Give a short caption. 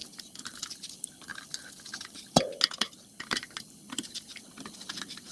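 Light clicks and taps of the e-bike hub motor's side cover and its small fittings being handled and fitted back onto the motor.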